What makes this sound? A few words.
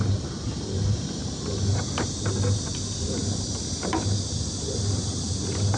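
insects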